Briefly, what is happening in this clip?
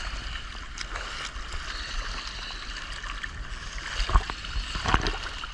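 Seawater splashing and gurgling around a diver.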